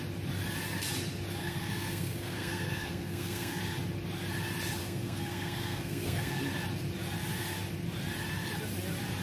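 UV flatbed printer running a print job: the print-head carriage shuttles back and forth along its rail, making a whir that repeats about once a second over a steady machine hum.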